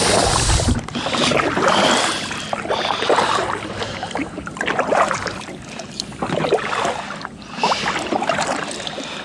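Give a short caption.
Kayak paddling.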